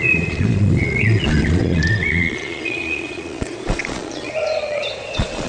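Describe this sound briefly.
Wild birds chirping and calling in short, varied high phrases.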